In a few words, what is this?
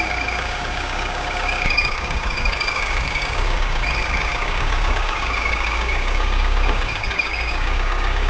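car engine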